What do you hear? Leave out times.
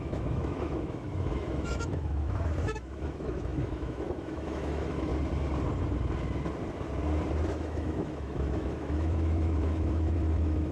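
Motorcycle engine running steadily while riding, with wind rumble on the microphone.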